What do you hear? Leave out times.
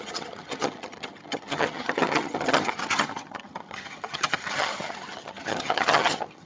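Clear plastic packaging crinkling and crackling as it is handled.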